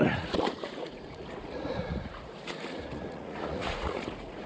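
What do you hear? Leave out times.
Water sloshing and splashing in a shallow rock pool as a hand feels around under a boulder, with a few sharp splashes.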